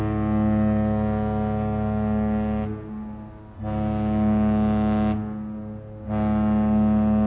Cruise ship horn harbour Saint John 191003
Series on horn blasts from cruise ship in harbour. Stereo spaced EM172s.